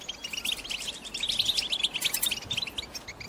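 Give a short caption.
Female European goldfinches twittering: a dense, continuous run of rapid high chirps. This is the soft chattering call of hens in breeding condition, used to set a male goldfinch singing.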